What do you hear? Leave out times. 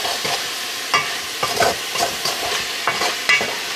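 Wooden spoon stirring and scraping diced onion, celery and green pepper with a turkey neck around an aluminum pot, in irregular strokes over a steady sizzle as the vegetables sweat in the hot pot.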